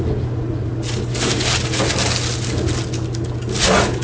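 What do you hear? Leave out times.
Baking parchment rustling and crinkling as a freshly baked loaf is handled on it.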